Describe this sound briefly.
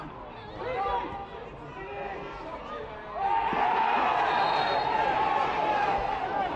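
Shouts and calls from players and a small football crowd during open play, with a few dull thumps of the ball being struck.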